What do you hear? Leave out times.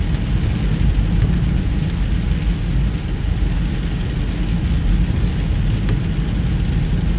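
A car driving in heavy rain, heard from inside the cabin: a steady low rumble of the car in motion with the hiss of tyres on a wet road and rain on the windscreen.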